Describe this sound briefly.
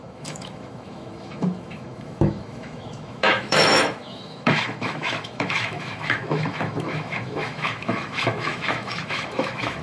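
A few sharp clinks and knocks of a spoon, bottle and cap being handled and put down.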